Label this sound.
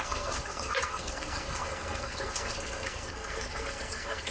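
running water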